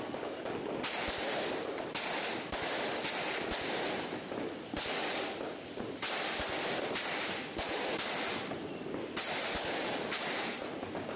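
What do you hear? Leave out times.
Fireworks going off in a loud continuous barrage: rapid bangs and crackling stars following one another without a pause, with a constant hiss and crackle.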